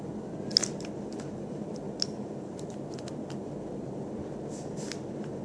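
Scattered small clicks and taps from handling a rebuildable vape atomizer, the sharpest about a second in and another near two seconds, over a steady low room hum.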